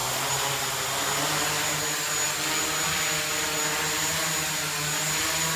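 A 3D-printed quadcopter's four electric motors and propellers whirring as it lifts off and hovers low. The hum rises in pitch between a half and one and a half seconds in, then holds steady with small wavers.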